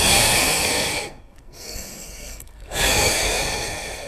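A man breathing hard while doing a 45-degree back extension: two long, loud breaths about two seconds apart, each lasting more than a second.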